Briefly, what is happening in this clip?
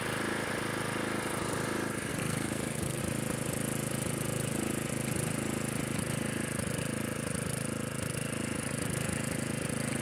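Murray lawn mower engine running steadily under load while it picks up and bags leaves.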